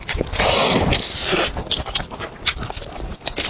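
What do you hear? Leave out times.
Close-miked eating of a whole roast chicken: meat being bitten, pulled off the bone and chewed, with many short wet mouth clicks throughout.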